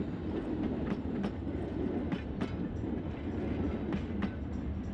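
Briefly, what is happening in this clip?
Metre-gauge heritage diesel train passing close by, its wheels clicking over the rail joints in repeated clatters as the coaches roll past.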